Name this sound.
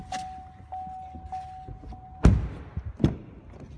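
car door chime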